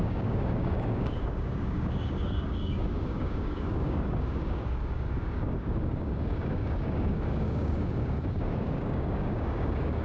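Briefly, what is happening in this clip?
Yamaha motorcycle ridden at road speed: steady engine and tyre noise with wind rushing over the microphone.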